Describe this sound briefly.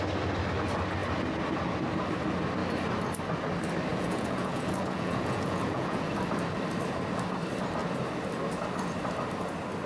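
A train passing.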